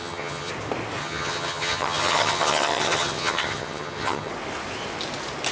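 Long stiff Pandan Bali leaves rustling as hands grab and gather them into a bundle, with scattered crisp ticks. It is loudest about one and a half to three seconds in.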